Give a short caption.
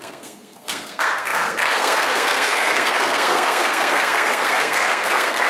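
Audience applauding.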